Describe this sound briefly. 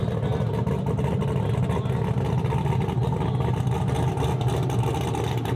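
Twin-turbo LSX V8 of a drag-race Chevy Silverado 1500 idling steadily, its sound sitting low and even throughout.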